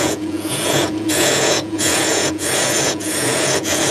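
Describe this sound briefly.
Wood lathe running with a steady hum while a hand-held turning tool cuts a spinning wooden spindle: a rough shaving, scraping sound that comes and goes with each pass of the tool.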